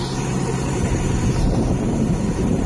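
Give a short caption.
Compact rice combine harvester running steadily, its engine and unloading auger going as grain is discharged through the spout.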